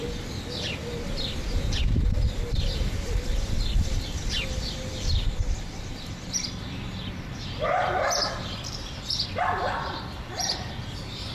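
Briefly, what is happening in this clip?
Small birds chirping and twittering over and over with short high calls.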